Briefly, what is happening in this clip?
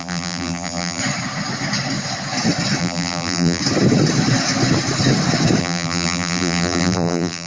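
Deutz-Fahr M1300 combine harvester running while it harvests soybeans, growing louder as it comes closer.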